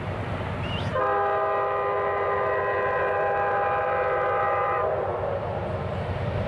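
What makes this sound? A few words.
train horn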